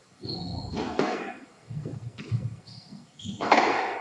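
Squash rally: the ball is struck and smacks off the court walls with an echo, and players' shoes squeak on the court floor. The loudest hit comes about three and a half seconds in.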